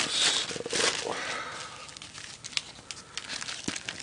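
Clear plastic packaging crinkling as hands handle it, dense and loud for the first second and a half, then quieter scattered crackles, with a loud crinkle again at the very end.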